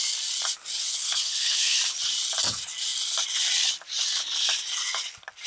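Small electric motors and gears of a 4WD 1/20-scale RC monster truck with mecanum wheels whirring as it drives across carpet. The whirr stops briefly about half a second in, about three and a half seconds in and near the end, with a few light clicks.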